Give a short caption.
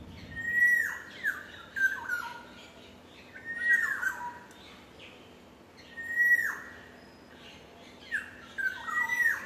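Black-naped orioles calling.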